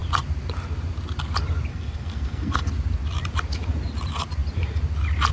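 Small carving blade whittling wood, scooping out the dip in the head of a carved wooden fork: faint, scattered short cuts, about half a dozen.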